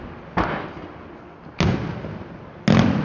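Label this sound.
fireworks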